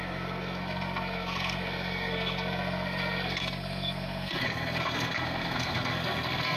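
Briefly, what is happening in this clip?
Mini tractor's diesel engine running steadily under load, driving a rotavator that churns through dry soil.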